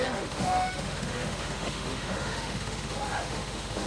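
Light truck's engine running at low speed close by, a steady low rumble, with people's voices chattering over it.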